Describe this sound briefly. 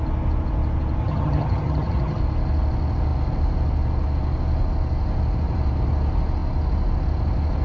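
Volvo B9R coach's nine-litre six-cylinder diesel and road noise heard from inside the passenger cabin while running at a steady pace: a steady low drone with no gear changes.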